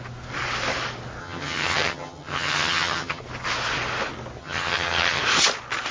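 Backing sheet peeling off the adhesive mounting film and rustling as the poster is fed through a roll laminator, in repeated surges of rustling about once a second. A steady low hum runs underneath and stops about five seconds in.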